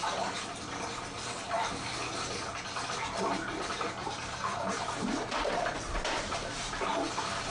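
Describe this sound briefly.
Irregular scraping and rustling noises.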